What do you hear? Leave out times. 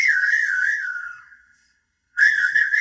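A small handheld whistle blown in long held notes broken by trills of quick chirps.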